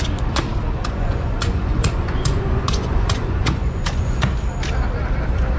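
A heavy knife chopping into a young coconut to open its top, a dozen or so sharp knocks at about two a second, over a low traffic rumble.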